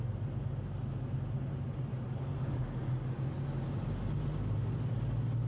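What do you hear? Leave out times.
Steady engine and road noise of a vehicle moving along the highway, heard from inside its cab.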